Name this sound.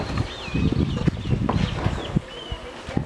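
camera handling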